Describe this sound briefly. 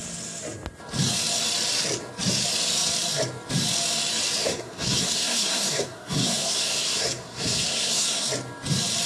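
AnaJet mPower direct-to-garment inkjet printer's print-head carriage shuttling back and forth over a black T-shirt.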